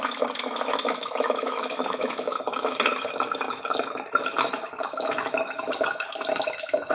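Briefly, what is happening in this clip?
Water poured in a thin stream from an aluminium can into the narrow mouth of a plastic water bottle, splashing and gurgling as it fills.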